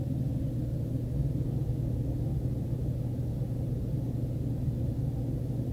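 Steady low background hum of room tone, with no distinct events.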